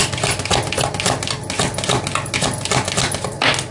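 A deck of oracle cards shuffled by hand: a quick, irregular run of card flicks and clicks, with a louder snap near the end.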